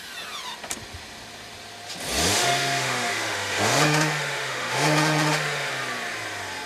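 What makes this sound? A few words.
car engine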